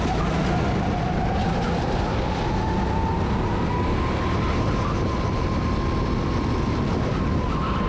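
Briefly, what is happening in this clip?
Go-kart engine running hard on a lap, heard from on board.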